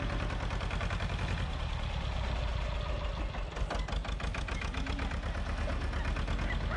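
Small Same diesel tractor engine running steadily at low speed while the tractor pulls a trailer, its regular firing pulses clearly heard.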